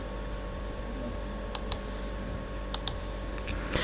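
Two quick double clicks of a computer mouse button, about a second apart, over a faint steady hum.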